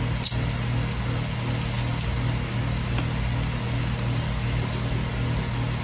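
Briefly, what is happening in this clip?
Small scattered clicks of lock picks working a Mul-T-Lock Junior padlock.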